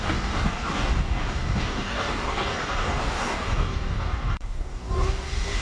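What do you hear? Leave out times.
Steam train running past close by, its wheels on the rail joints and the locomotive's working adding up to a steady heavy noise.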